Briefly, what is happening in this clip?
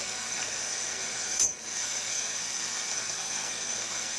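Hammer blows on a punch knocking the rusted needle-roller bearing out of a Kawasaki KX250 Uni-Trak linkage rocker clamped in a bench vise.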